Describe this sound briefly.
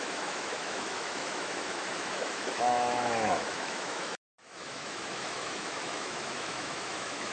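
Shallow rocky stream rushing over stones.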